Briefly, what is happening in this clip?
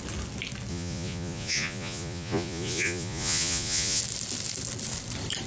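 Close-miked chewing and wet mouth sounds of eating stretchy cheese with hashbrown, with many small clicks, smacks and soft crunches.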